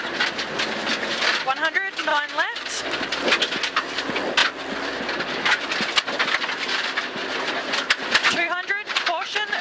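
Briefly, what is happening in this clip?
Rally car engine heard from inside the cabin, revving hard with its pitch climbing, dropping and climbing again in quick runs through the gears, several times over. Road noise and short clicks and knocks from gravel run underneath.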